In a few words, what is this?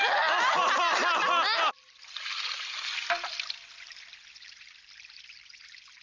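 water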